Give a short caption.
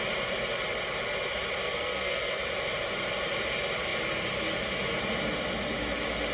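Steady hiss over a low engine and road hum inside a vehicle crawling through slow highway traffic.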